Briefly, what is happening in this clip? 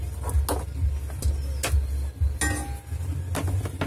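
Scattered clicks, taps and rustles of hands handling cables, connectors and a power-supply brick on the opened plastic case of a point-of-sale touch-screen computer, over a steady low hum.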